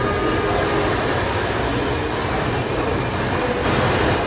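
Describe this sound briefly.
Construction noise, extraordinarily loud.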